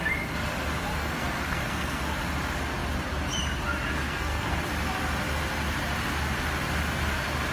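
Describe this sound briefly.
Diesel engine of a passenger train standing at the platform, idling with a steady low rumble.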